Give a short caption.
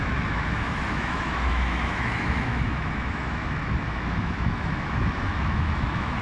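Steady road traffic noise from cars and trucks, a constant wash with a deep rumble underneath.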